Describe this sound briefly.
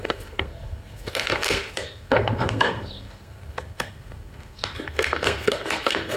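Crinkling and crackling of a Hershey's Kisses gold foil pouch as it is handled, in irregular clusters of sharp crackles.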